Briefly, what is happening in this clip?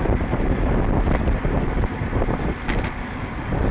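Wind buffeting the microphone of a camera mounted on a moving road bicycle: a loud, steady rumbling rush with constant flutter.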